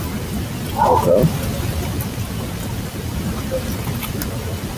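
A short, wordless voiced murmur about a second in, over faint low room noise with a few faint clicks.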